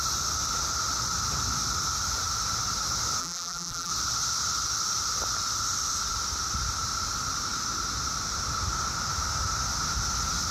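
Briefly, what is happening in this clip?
Dense chorus of Brood X periodical cicadas (red-eyed Magicicada): a steady high, hissing buzz with a steady lower whine beneath it.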